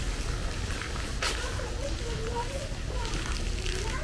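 Outdoor ambience of faint, indistinct voices at a distance over a steady low rumble, with a single sharp click about one and a half seconds in.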